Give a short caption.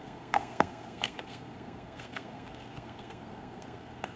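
Cardboard box being opened by hand and a plastic inner tray slid out and handled: scattered clicks, taps and rustles.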